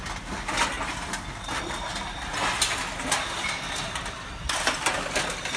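Empty drink cans and bottles clinking and clattering as they are handled, with a busier run of clinks about four and a half seconds in, over a steady low engine hum from an idling car.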